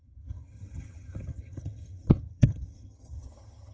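Handling noise: a few light taps and rustles, then two sharp knocks about a third of a second apart just past halfway, as a phone and a glass light globe are moved about in gloved hands.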